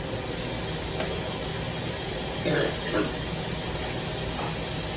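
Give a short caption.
Steady hiss with a few light knocks and clicks of containers and utensils being handled.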